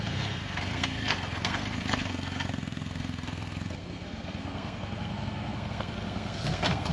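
Touring motorcycle's V-twin engine running at low revs as the bike is ridden slowly onto a loading ramp, with a few knocks mixed in. The engine gets quieter about four seconds in and louder again near the end.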